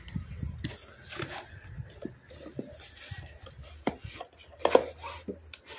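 A stack of wooden game blocks scraping and sliding out of a cardboard box, with rustling cardboard and irregular small wooden knocks; the sharpest knock comes about four and a half seconds in.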